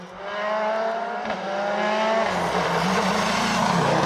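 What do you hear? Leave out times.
World Rally Cars, including a Ford Fiesta WRC and a Citroën C3 WRC, passing one after another at full attack on a tarmac stage. Each car's turbocharged 1.6-litre four-cylinder engine revs hard, its pitch climbing and dropping sharply through quick gear changes. Each pass breaks off abruptly where the next car's begins.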